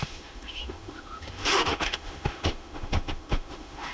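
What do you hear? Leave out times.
Knocks and clicks of an open dishwasher being handled as its door is lifted closed.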